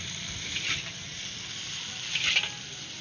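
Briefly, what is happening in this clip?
Chowmein noodles sizzling as they are stir-fried in a large iron wok, with a steady hiss.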